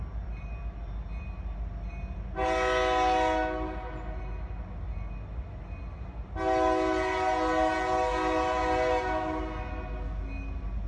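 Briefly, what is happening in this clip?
Air horn of a former Union Pacific SD90MAC diesel freight locomotive sounding the grade-crossing signal.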